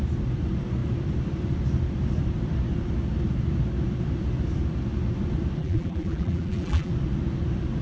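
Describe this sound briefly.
Steady low rumble inside a GO Transit commuter train coach.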